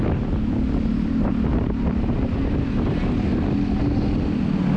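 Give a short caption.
Motor vehicle engine running steadily, its pitch drifting slightly up and down.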